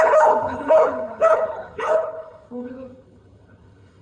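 A dog barking repeatedly: about five loud barks in quick succession, then a few fainter ones before it stops just after three seconds in.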